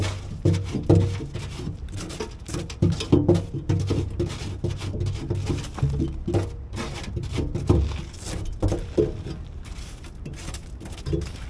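Gravel being cleared out of a snowblower's auger housing: an irregular run of small clicks, knocks and scrapes with a few duller thuds.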